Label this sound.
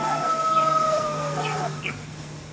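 rooster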